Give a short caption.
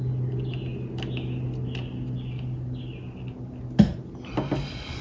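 Small sharp clicks and short rustles of hands handling metal and plastic parts as a paintball marker's selector switch is fitted into its trigger frame.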